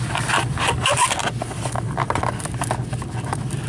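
Light clicks and taps from a cardboard box and a plastic card holder being handled: a quick cluster in the first second and a half, then sparser, over a steady low hum.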